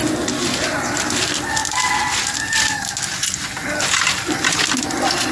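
A rooster crowing once, a drawn-out call about one and a half seconds in, over scattered sharp clicks and crackles.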